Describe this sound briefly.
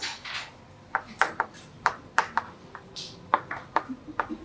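Chalk clicking and scraping on a chalkboard as words are written.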